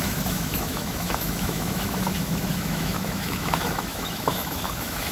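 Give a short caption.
Pickup truck slowly towing a boat on its trailer over gravel: a steady low drone from the truck and rolling tyres, with scattered light clicks and rattles from the trailer and gravel, and wind on the microphone.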